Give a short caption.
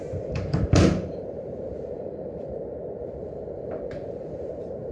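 Wooden cupboard door creaking on its hinges.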